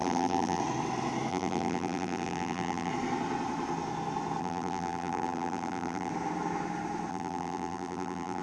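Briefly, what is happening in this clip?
Engine sound of a remote-controlled model Scania truck, running steadily.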